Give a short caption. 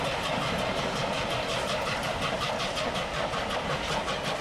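A train running past, its wheels clicking in a quick steady rhythm over the rail joints.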